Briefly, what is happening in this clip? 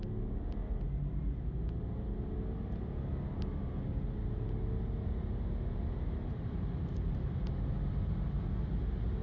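Car engine under hard acceleration from a standstill, heard from inside the cabin.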